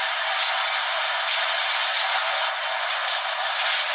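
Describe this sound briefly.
Oxy-fuel cutting torch hissing steadily as it burns through a steel disc-harrow part, with scattered pops and crackles from the sparks and slag blowing out of the cut.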